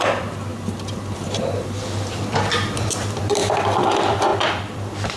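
Hands handling a DTG printer's parts: a few light clicks, then a cluster of plastic knocks and rattles about three seconds in as the blue plastic side cover is fitted into place, over a steady low hum.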